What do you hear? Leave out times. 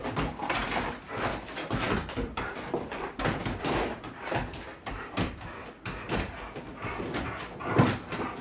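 A Bernese Mountain Dog tearing and chewing a cardboard box.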